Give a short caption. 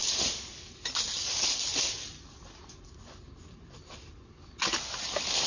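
Long-poled dodos chisel chopping into the bases of oil palm fronds.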